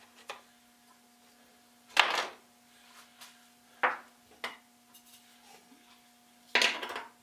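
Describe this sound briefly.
A few separate knocks as wooden plane parts and tools are handled and set down on a workbench.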